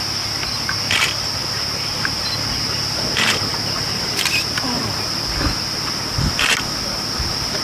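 A still camera's shutter clicking four times, spaced a second or two apart, the loudest about six and a half seconds in, over a steady high-pitched insect drone.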